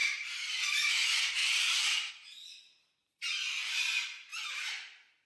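Parrot screeching in harsh, loud squawks: one long stretch, then after a short break two shorter ones.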